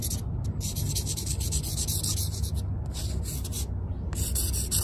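Felt-tip marker scribbling across the ground steel face of an anvil to mark the high spots: a dry, hissy scratching in four bursts of quick strokes with short pauses between them.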